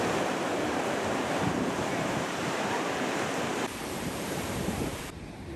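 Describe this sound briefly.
Ocean surf breaking and washing over rocks, with wind on the microphone.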